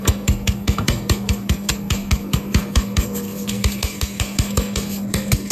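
Metal flour sieve knocked by hand to sift flour into a glass bowl: quick, even taps, about five a second, with a short pause just past the middle. A steady low hum runs underneath.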